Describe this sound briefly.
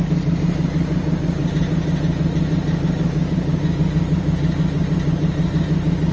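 Pickup truck engine running steadily at low revs, heard from inside the cab, with an even, fast throb as the truck crawls over sand.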